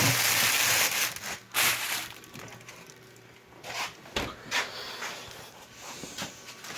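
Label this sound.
rustling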